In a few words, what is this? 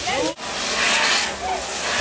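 fireworks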